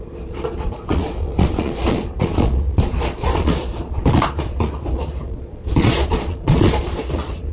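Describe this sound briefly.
West Highland White Terrier wriggling and rolling on a vinyl play mat.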